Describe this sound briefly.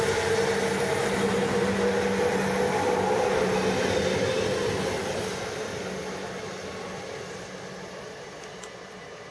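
DM90 diesel multiple unit passing through.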